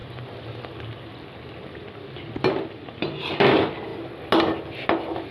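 Dalpuri deep-frying in oil in a metal pan, a low steady sizzle; from about two seconds in, a metal utensil knocks and scrapes against the pan several times.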